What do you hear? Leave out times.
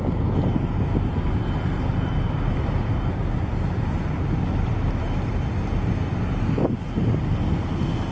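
Wind buffeting the microphone over choppy harbour water, with a steady low rumble of a boat on the move and a faint steady high whine.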